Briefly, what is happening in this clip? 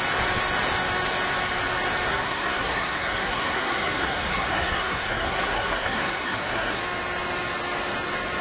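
Tek Sumo flying wing's electric motor and propeller whining steadily in flight, heard from the onboard camera, over a constant rush of wind across the airframe.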